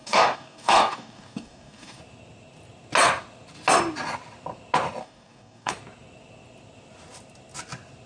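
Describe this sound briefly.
Large kitchen knife chopping chayote on a wooden cutting board: about a dozen sharp, irregularly spaced knocks as the blade cuts through and strikes the board.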